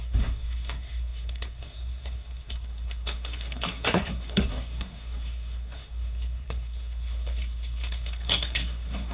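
Hands crushing and crumbling a slab of purple gym chalk into powder: soft crunching and crackling, with a few sharper snaps about halfway through and one near the end.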